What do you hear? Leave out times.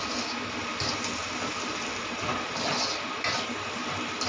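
Metal spatula stirring and scraping masala-coated potatoes around a steel wok on a gas hob.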